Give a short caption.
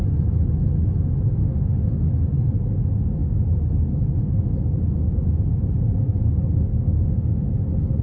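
Airliner cabin noise over the wing of an Airbus A321-232 in flight: its IAE V2500 turbofans and the air rushing past the fuselage make a loud, steady rumble, with a faint steady hum riding above it.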